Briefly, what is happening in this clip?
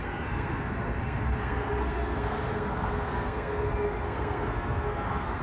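Jet engines of a taxiing Boeing 737 airliner at idle: a steady, even jet noise with a faint steady whine running through it.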